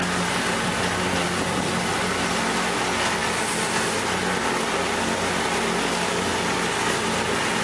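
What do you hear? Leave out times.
Kubota L3400 compact tractor's three-cylinder diesel engine running steadily while its PTO-driven rear rotary cutter mows through tall weeds and grass.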